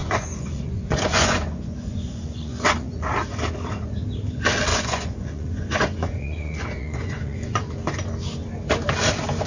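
Small handling noises: light clicks and knocks of metal tongs gripping and tipping small homemade paper and card bins, with brief rustles of paper. The sharpest knock comes about two and a half seconds in.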